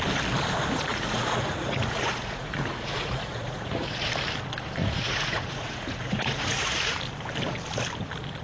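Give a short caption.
Wind buffeting the microphone and water splashing and rushing against a sailing dinghy, in uneven gusts.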